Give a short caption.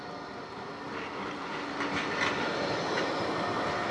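Double-deck Blackpool Balloon tram running along street track, fading in with a few sharp clicks from wheels on the rails.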